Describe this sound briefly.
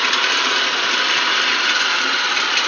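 Model train running on the layout: a steady mechanical whir and rattle of the motor, gears and wheels on the track, with faint clicks throughout.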